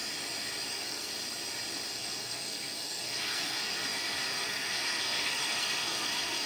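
Handheld gas torch flame hissing steadily as it heats a fluxed nut and thin steel bracket for soldering; the hiss grows slightly louder about three seconds in.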